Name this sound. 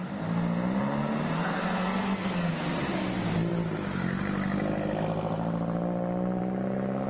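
car engine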